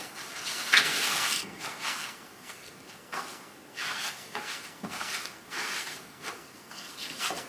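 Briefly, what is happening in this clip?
Knit fabric rustling and rubbing as a sleeveless knit top is pulled onto and smoothed over a dress form, in irregular bursts with a few soft knocks.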